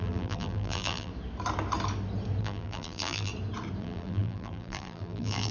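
Spoons clinking as they are dropped one by one into the slots of a dishwasher's upper-rack cutlery holder. There are sharp clinks about a second in, around two seconds, a little after three seconds and near the end, with lighter ticks between.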